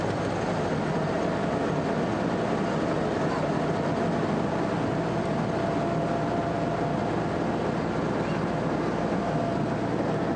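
Engine of an army DUKW amphibious vehicle running steadily as it moves across the water, a constant drone with a faint held tone.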